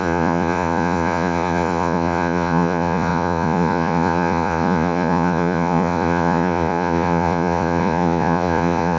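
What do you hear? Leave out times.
Steady, unchanging machine hum with a constant low tone from a Renishaw AM250 metal laser-sintering machine running a build.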